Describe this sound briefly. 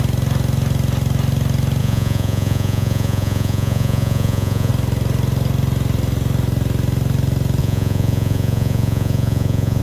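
Gas pressure washer's small engine running at a steady speed.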